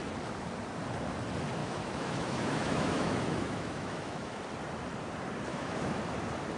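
Sea waves washing onto a rocky shore: a steady surf noise that swells about two to three seconds in and then eases.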